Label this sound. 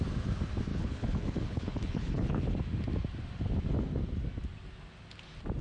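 wind noise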